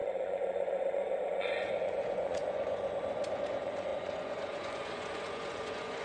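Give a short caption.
Lionel Lion Chief Mystery Machine O-gauge FT diesel train running along the track.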